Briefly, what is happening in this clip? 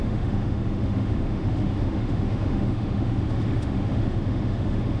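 Inside the cabin of a Boeing 777 on approach, a low, steady drone from its GE90 engines and the airflow, heard by the window seat.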